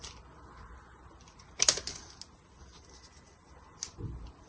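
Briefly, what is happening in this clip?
Side cutters working the insulation of a short red wire.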